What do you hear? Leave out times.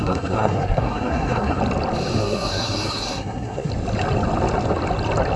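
Scuba diver breathing through a regulator underwater.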